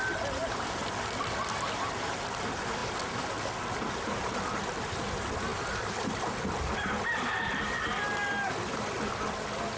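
A rooster crowing: one held, drawn-out crow about six and a half seconds in, with a shorter call at the very start, over steady background noise.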